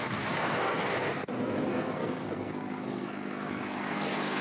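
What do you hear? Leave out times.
Boat engine's steady drone under a rushing noise of wind and rough water that swells and eases, as a boat pitches in heavy seas.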